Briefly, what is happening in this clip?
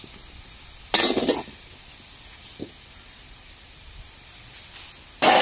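A metal spoon stirring pieces of sweet potato in a metal kadai.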